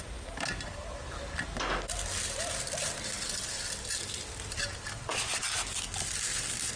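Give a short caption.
Salt sprinkled by hand from a cardboard box onto strips of raw meat on a plate, heard as several spells of dry hissing. In between come small clicks and knocks as hands handle the meat against the plate.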